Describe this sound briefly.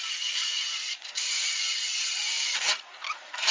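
Cordless battery drill boring holes through soft steel, running in long steady stretches with short stops and restarts between them.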